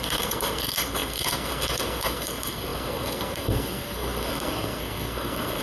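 Small scissors snipping through the woven backing and nylon fibres of a frieze carpet patch, a run of about ten crisp snips that stops about two and a half seconds in. A single soft knock follows about a second later.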